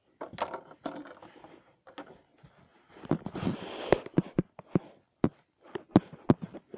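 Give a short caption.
Handling noise from hard plastic toys close to the microphone.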